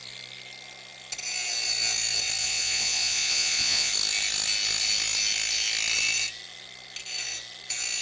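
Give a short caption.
Angle grinder starting up and grinding the edge of a steel blank clamped in a vise, squaring it up: three long passes of the wheel on the metal, with the motor's steady whine between them.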